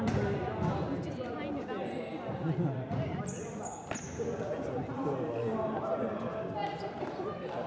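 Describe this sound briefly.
Players' voices and calls ringing in a large sports hall.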